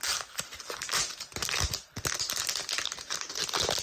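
Foil Pokémon booster pack wrapper crinkling in short, irregular crackles as it is handled and torn open.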